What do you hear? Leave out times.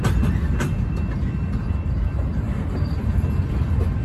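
Double-stack intermodal well cars of a freight train rolling past close by: a steady rumble of steel wheels on rail, broken by scattered clicks and clanks, with faint high wheel squeal at times.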